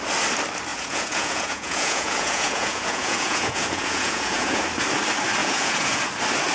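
White plastic packaging bag around a garment crinkling and rustling as it is handled and opened, in irregular loud bursts.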